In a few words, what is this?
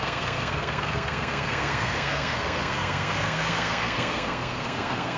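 excavator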